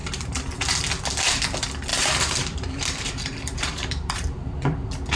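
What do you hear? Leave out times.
Plastic wrapper crinkling and rustling as it is handled, in short bursts.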